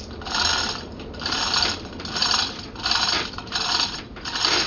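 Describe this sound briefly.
Manual chain fall (chain hoist) ratcheting as its hand chain is pulled hand over hand, hoisting the boat's port engine.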